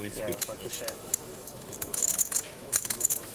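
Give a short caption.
Poker chips clicking against one another as players handle their stacks at the table.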